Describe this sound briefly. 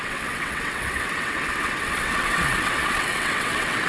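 Whitewater rapids rushing and churning around a kayak.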